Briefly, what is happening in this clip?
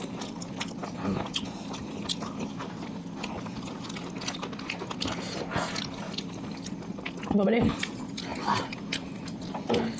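Several people chewing and biting into pizza: soft, scattered mouth clicks and smacks.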